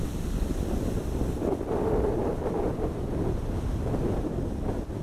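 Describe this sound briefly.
Rough storm surf breaking and washing up the beach, driven by gale-force wind, rising and falling in loudness as the waves come in. Strong wind buffets the microphone throughout in a constant low rumble.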